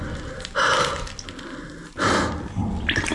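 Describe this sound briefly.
Water sloshing and splashing in a flooded cave crawlway as a caver in a wetsuit shifts and squeezes forward through it, with his close breaths.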